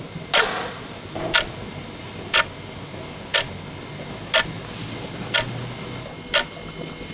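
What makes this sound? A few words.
clock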